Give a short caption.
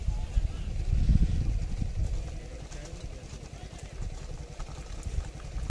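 Low, gusting wind rumble on the microphone as a loaded bullock cart approaches along a dirt track.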